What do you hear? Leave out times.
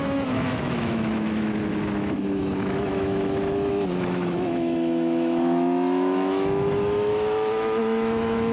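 Sport motorcycle engine heard from on board under wind rush, holding steady revs for long stretches. The note falls and climbs again as the throttle eases and opens through the bends, with a few sudden drops at gear changes.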